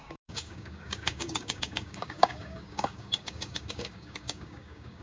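Kitchen knife scraping and cutting a piece of raw chicken held in the hand: a rapid, irregular run of sharp clicks that stops near the end.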